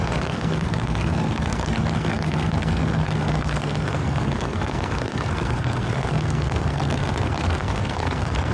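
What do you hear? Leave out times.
Steady rain falling on wet paving, a constant hiss with scattered drop ticks.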